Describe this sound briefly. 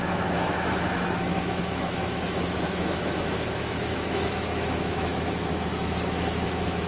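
Leadwell MCH500D horizontal machining center running a machining cycle: a steady mechanical hum with several held tones.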